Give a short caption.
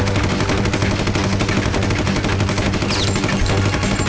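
Submachine gun firing full-auto in one long, nearly unbroken stream of rapid shots, a few louder cracks standing out.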